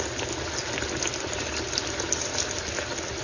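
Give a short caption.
Hot oil sizzling and bubbling steadily around a slab of dough deep-frying in a pan, with many small pops and crackles.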